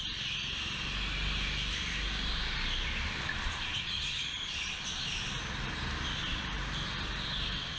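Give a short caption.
Racing go-kart at speed on a slick indoor track: a low engine and wind rumble under tyres squealing through the corners in a wavering high screech.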